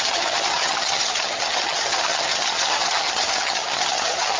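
Shod hooves of a column of cavalry horses clip-clopping at a walk on a paved road, many overlapping hoof strikes, over steady crowd noise.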